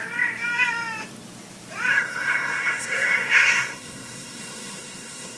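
Siamese cat meowing twice, two long, wavering meows, the second starting about two seconds in; angry, scolding calls at its owner, the kind she calls screaming.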